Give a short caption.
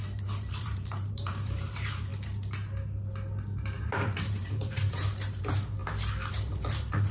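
Steel kitchen utensils clinking, scraping and knocking against a bowl while henna powder is wetted with water and mixed.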